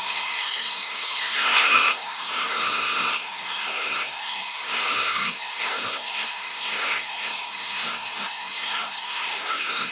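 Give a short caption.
Wood lathe running with a turning tool cutting the spinning wood.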